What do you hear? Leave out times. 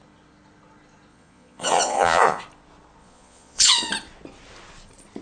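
Small dog, a Maltese shih tzu, playing with a spiky rubber squeaky toy: short high squeaks come now and then, with the dog barking.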